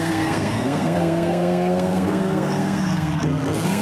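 Autocross race car engines revving hard, more than one engine note overlapping. The pitch climbs about a second in, holds, and rises again near the end.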